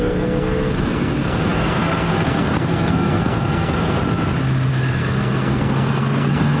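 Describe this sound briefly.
Honda CB1000R's inline-four engine running under way at speed, with wind rushing past; its pitch climbs and drops back a few times as the revs change. The stock Euro 4 exhaust gives no burble or pop on overrun.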